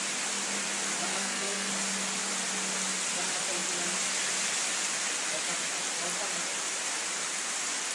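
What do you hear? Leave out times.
A steady, loud hiss with faint, indistinct voices murmuring underneath at times.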